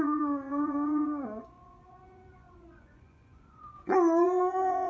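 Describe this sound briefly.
German Shepherd howling.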